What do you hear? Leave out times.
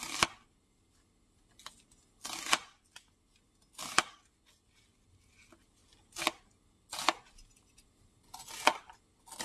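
Kitchen knife cutting sheets of fried fish cake on a wooden cutting board, each stroke a sharp knock of the blade on the board.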